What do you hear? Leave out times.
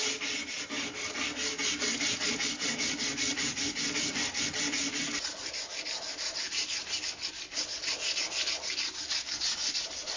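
A strip of abrasive cloth is pulled back and forth across a knife handle in rapid, even strokes.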